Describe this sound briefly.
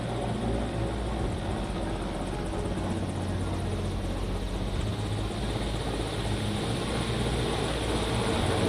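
Mil Mi-17 military transport helicopter flying close by, its main rotor chopping steadily over the whine of its turbine engines.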